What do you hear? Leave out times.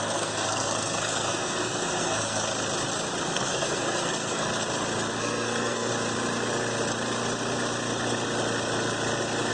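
Gasoline engine of a long-tail mud motor running steadily under way, pushing a jon boat at speed, mixed with wind and water noise.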